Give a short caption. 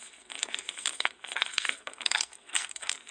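Plastic poly mailer bag crinkling as it is handled, turned and pressed flat.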